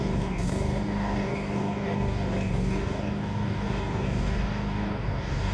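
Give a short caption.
Steady low hum of a running motor, even in pitch.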